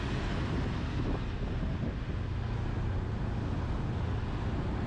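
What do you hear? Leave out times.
Steady low engine rumble with road and wind noise while riding through city traffic in a motorbike-drawn tuk-tuk.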